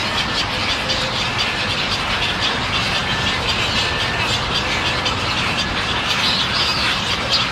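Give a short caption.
A dense, steady chorus of many birds calling at once.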